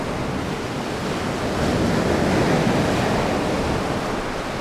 Soundscapes > Nature
250815 151347 PH Strong waves at Masasa beach
Strong waves at Masasa Beach. I made this recording during a windy and wavy day, on a beautiful sand beach called Masasa beach, located in the south of Tingloy island, in Batangas province, Philippines. Hopefully, I found a nice place sheltered from the wind, ideal to record theses strong and big waves ! Recorded in August 2025 with a Zoom H5studio (built-in XY microphones). Fade in/out applied in Audacity.
field-recording, splashing, Philippines, ambience, water, waves, tingloy, strong, atmosphere, splash, coast, surf, sand, soundscape, seaside, sea, big, ocean, crashing, beach, shore, island, surfing